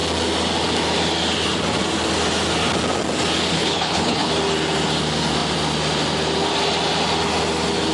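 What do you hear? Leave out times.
Cabin noise of a Cessna 172SP in flight: its four-cylinder Lycoming engine and propeller running steadily under a rush of wind, the pitch shifting slightly a few times, heard from inside the cockpit.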